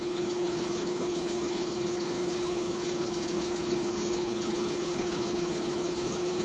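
Crane engine running steadily as a steady drone with one strong, unwavering tone, while the crane holds a lifted steel roof truss on slings.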